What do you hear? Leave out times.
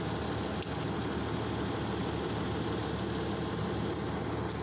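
Engines of parked emergency vehicles, a fire engine and an ambulance, idling steadily with a low rumble, with a few brief knocks over it.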